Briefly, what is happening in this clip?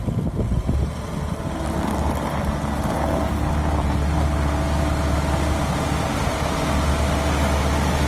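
Case SR160 skid steer's engine running as the machine moves.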